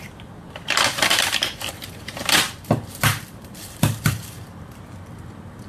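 Eggshells and eggs being handled while separating eggs. A burst of crackling about a second in is followed by five sharp clicks and knocks.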